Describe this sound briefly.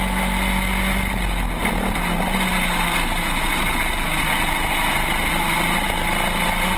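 Shifter kart's two-stroke engine at high revs, heard from on board the kart. The engine note dips briefly several times and climbs straight back, as it does through the gears on a flying lap.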